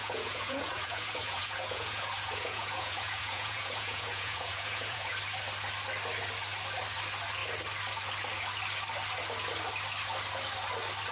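Steady trickling and bubbling of aquarium water from the tank's aeration and filtration, over a low steady hum.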